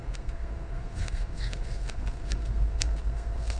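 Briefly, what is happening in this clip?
Hairdressing scissors snipping again and again in quick, irregular runs of crisp clicks, as in cutting hair, over a faint steady hum.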